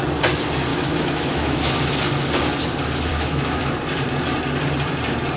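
Steady low hum and rumble inside a traction elevator cab, with a few light clicks and rattles near the start.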